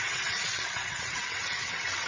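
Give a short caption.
Cauliflower and potato pieces frying in hot mustard oil in a karahi, a steady sizzling hiss.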